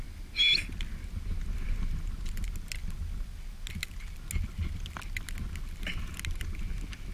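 Footsteps crunching through deep fresh snow, about two a second, over a steady low rumble of wind on the microphone. A brief high-pitched sound comes about half a second in.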